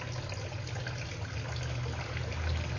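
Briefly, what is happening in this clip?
Kitchen tap running into a stainless steel sink as dishes are rinsed and scrubbed by hand, water splashing over a glass and into a soapy pan, with occasional light knocks.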